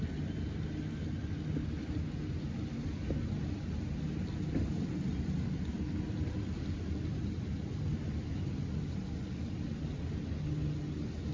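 Steady low rumble with an engine drone underneath: a fast boat's engines running flat out across the river, with wind on the microphone.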